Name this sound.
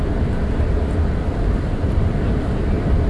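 bus engine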